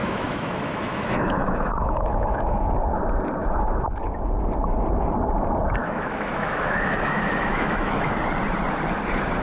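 Creek water running over a rocky pool. About a second in it turns muffled and gurgling as the microphone goes under the water, and it stays dull when it comes up about five and a half seconds in.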